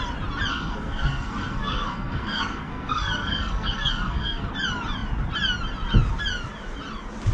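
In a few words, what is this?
birds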